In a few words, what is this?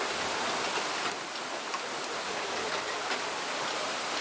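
stream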